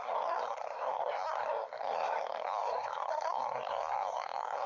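Loud, steady chorus of banded bullfrogs calling, a dense unbroken din.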